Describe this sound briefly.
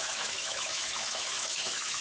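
A bathroom sink tap running steadily.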